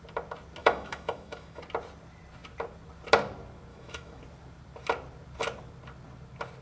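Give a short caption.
Irregular small clicks and metallic ticks of mounting bolts and hardware being worked loose by hand from a furnace draft-inducer assembly, some coming in quick clusters.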